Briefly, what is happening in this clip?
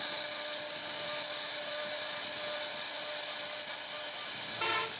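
CNC router spindle carving a wooden door panel: a steady whine over the hiss of the bit cutting wood.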